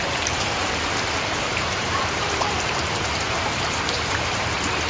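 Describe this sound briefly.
Steady hiss of rain falling on standing floodwater, with scattered drop ticks.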